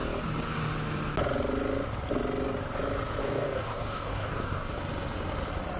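KTM 690 Enduro R single-cylinder motorcycle engine running steadily under way, with wind noise on the helmet microphone.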